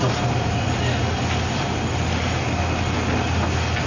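Multi-ring gas burner running with a steady low rumble of flame. A brief light click comes just after the start.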